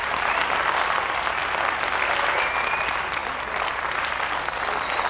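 A large audience in a hall applauding steadily.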